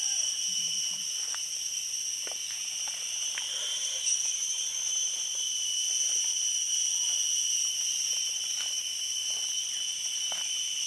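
Steady high-pitched drone of forest insects, several pitches sounding at once without a break. Under it come a few faint snaps and leaf rustles from a java plum branch being handled as its fruit is picked.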